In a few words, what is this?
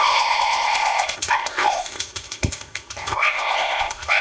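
dog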